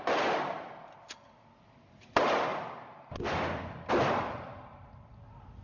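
Semi-automatic pistol fired about five times at uneven intervals in an indoor shooting range, each shot a sharp crack followed by a long echoing tail.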